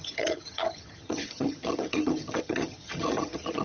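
A spoon knocks sharply against a metal kadai about half a second in, then a steel spoon stirs and scrapes cluster beans curry in the pan in irregular short strokes.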